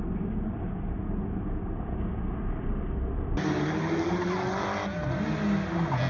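Rally car engine running at high revs as the car slides sideways through a hairpin with its driven tyres spinning. About three seconds in, the sound turns suddenly brighter and the engine note rises and falls with repeated blips of the throttle.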